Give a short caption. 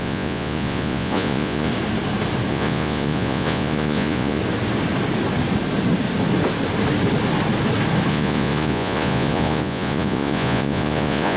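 Passenger train running along the track, heard from a carriage window.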